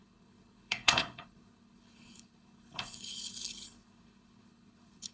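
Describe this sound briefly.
A kitchen knife cutting slices of sucuk (Turkish sausage) on a wooden cutting board: five short scraping cuts through the casing.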